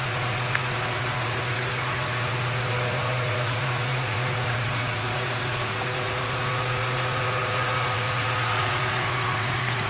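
Steady rush of creek water running over a low concrete ford, with a constant low hum underneath. A sharp click near the end.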